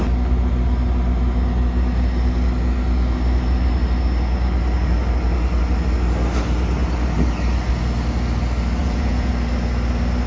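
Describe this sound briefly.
Heavy diesel engines of bulldozers and dump trucks running steadily, with a few sharp knocks.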